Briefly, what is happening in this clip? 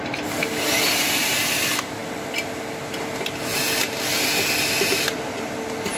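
Cordless drill-driver running in four short spurts, driving in the screws of an aluminium enclosure lid, over a steady hum.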